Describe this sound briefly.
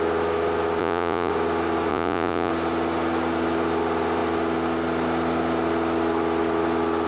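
Single-engine propeller airplane's piston engine and propeller running steadily, heard inside the cockpit as an even drone with a faint rushing of air.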